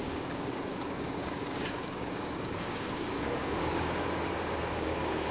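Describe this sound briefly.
Interior noise of a Scania OmniCity bus under way.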